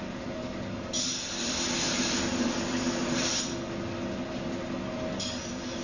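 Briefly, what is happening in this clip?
Belt grinder motor running with a steady hum, while a steel san mai knife blade is scrubbed by hand with an abrasive in three spells of hissing strokes. The last spell comes as several quick separate strokes.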